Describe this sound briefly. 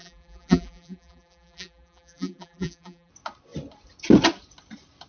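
A dog barking in short, irregular barks, many times over.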